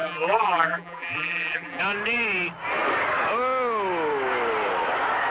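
A man's voice calling out in long, drawn-out rising and falling shouts, with a noisy wash of crowd sound swelling about two and a half seconds in.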